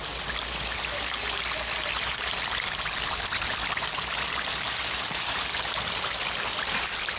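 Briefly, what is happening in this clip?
Battered chicken tenders deep-frying in hot oil at about 180 °C in a stainless steel pot: a steady sizzle with fine crackling.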